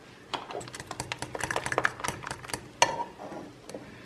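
Metal spoon stirring banana pancake batter in a bowl: rapid clicks and scrapes of the spoon against the bowl, starting about half a second in, with a short ring from the bowl about three seconds in.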